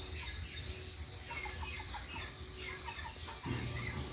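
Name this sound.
bird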